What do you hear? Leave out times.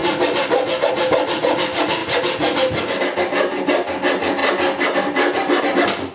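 Hand tools working wood.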